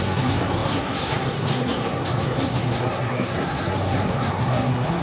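Hands rubbing non-foaming face wash over a stubbled face, a soft scratchy rub repeated a few times a second. A faint steady low hum runs underneath.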